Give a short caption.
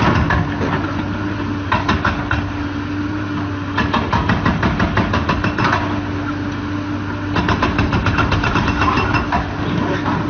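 Excavator engine running steadily under load, with repeated bursts of rapid knocking as the machine's attachment breaks into the building's concrete.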